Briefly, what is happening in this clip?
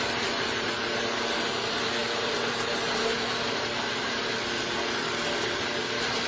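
Backpack-powered portable buffer/polisher spinning a white buffing pad.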